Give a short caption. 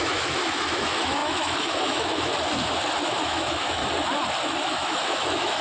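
Fast, muddy floodwater of a rain-swollen river rushing past in a steady roar of water.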